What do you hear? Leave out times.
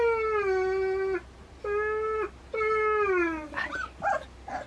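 Puppies about two and a half weeks old whining.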